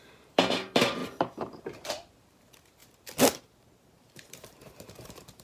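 Handling noises from a folding paper-and-bamboo hand fan: a few short rustling swishes, the sharpest about three and a half seconds in, then a faint quick flutter as the fan is waved.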